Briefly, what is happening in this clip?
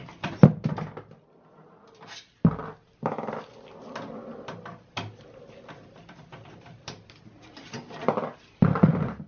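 Phillips screwdriver and plastic fan frame clicking, tapping and scraping against a steel computer case as the 92 mm rear system fan is unscrewed and worked loose. The handling noises are irregular, with a few longer, louder scrapes.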